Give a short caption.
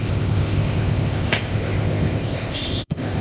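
Steady low roar of street traffic mixed with the stall's lit gas burners under cast-iron sizzling plates.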